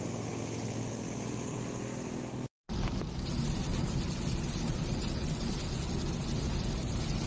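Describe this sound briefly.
A motorcycle engine running steadily.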